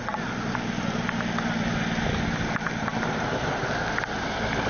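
Semi truck driving by on a hail- and slush-covered highway: a low steady diesel engine hum with tyres hissing through the slush, and scattered light ticks.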